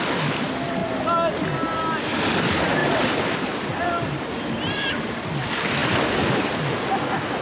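Wave-pool water rushing and splashing in steady surges as artificial waves break across the shallow end. Short high-pitched shouts from people in the pool sound over it several times.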